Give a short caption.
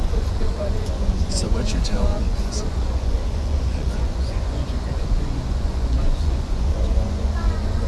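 Amtrak passenger train running, heard from inside the coach: a steady low rumble.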